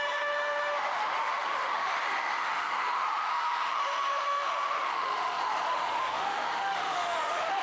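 Spectators shouting and cheering without a break, many voices overlapping, with a long held tone in the first second.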